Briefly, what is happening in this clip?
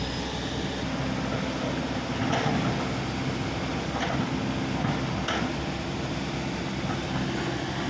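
Kobelco SK210 excavator's diesel engine running steadily while the machine digs in broken rock, with a few sharp knocks and clatters of stone against the bucket spread through the stretch.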